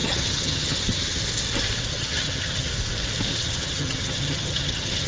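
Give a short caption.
Panko-breaded fish fillets sizzling steadily in butter and olive oil in a cast iron skillet, with a few light clicks as they are handled in the pan.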